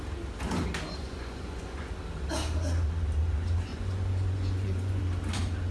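Water taxi's engine running with a low rumble that swells and steadies about two seconds in as power is applied, with a few short knocks.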